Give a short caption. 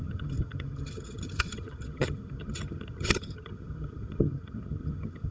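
Mountain stream heard underwater through a GoPro's waterproof housing: a muffled, steady rush of current with many sharp ticks and knocks.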